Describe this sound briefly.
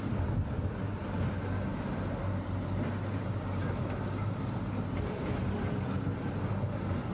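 Heavy construction machinery running: a steady low engine drone with a few sharp knocks and clanks now and then.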